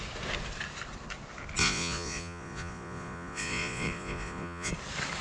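Small handling clicks and knocks with one sharp click about one and a half seconds in, over a low rumble of wind on the microphone.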